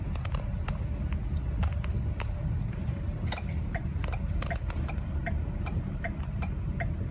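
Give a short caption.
Steady low rumble of a car moving in slow traffic on a wet road, heard from inside the cabin.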